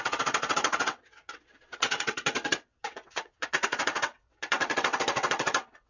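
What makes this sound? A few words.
power tool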